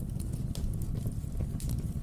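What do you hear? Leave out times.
Wood fire crackling in a fireplace: irregular sharp pops and snaps over a steady low rumble of the flames, with a few louder pops.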